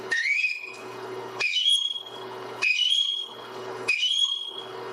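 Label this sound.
flute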